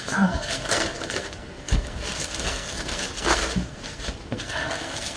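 Baking paper crinkling and rustling in irregular strokes as a rolling pin rolls pastry out between two sheets, with a soft knock about one and a half seconds in.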